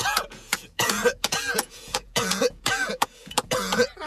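A man coughing and clearing his throat in about ten short, hard bursts after a large bong hit, with laughter mixed in.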